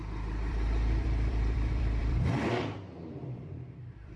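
BMW M6's twin-turbo V8 revving hard and held, building over the first two seconds, then let off about two and a half seconds in with a short rushing burst, after which the engine drops back toward idle; the turbos screaming.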